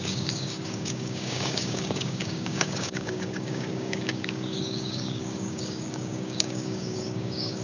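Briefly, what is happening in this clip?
Birds chirping repeatedly.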